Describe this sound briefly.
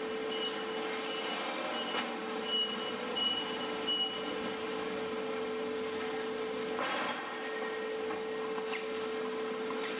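CHANG-I CI-VCB4-IVS veneer core builder running: a steady mechanical hum with a constant tone, and clicks and knocks from the mechanism.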